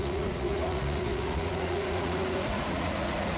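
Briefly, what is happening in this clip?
Boat travel lift's engine running as the lift drives slowly with a sailboat hanging in its slings.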